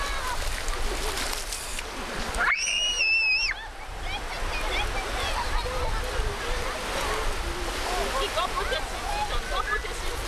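Waves and splashing in shallow surf, with wind rumbling on the microphone and children's voices and shouts throughout. About three seconds in, a child gives one high-pitched squeal lasting about a second.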